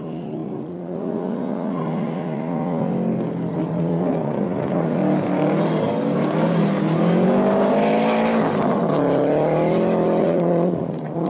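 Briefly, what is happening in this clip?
Subaru Impreza's flat-four engine revving hard on a dirt rallycross course, its pitch climbing and dropping several times as the driver accelerates, lifts and shifts.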